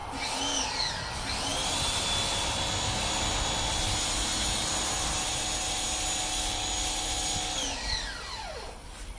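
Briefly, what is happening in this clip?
Small high-speed electric power-tool motor, like a drill.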